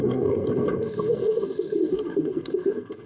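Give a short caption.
Underwater scuba breathing through a regulator.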